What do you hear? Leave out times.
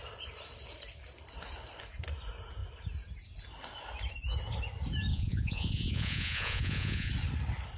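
Small birds chirping on and off, with gusts of wind rumbling on the microphone.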